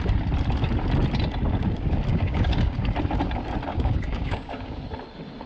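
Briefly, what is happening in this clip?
Downhill mountain bike riding fast over a rough dirt trail: wind on the microphone, tyre rumble and constant rattling and clicking from the bike.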